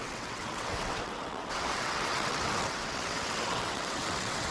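Sea waves breaking and washing over coastal rocks, a steady rush of surf.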